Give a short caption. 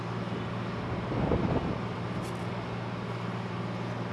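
Steady low mechanical hum and rushing noise of an aircraft carrier's flight deck, with two brief louder swells.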